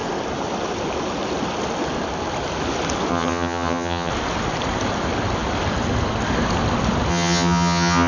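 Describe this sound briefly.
River water rushing steadily over a shallow, choppy riffle.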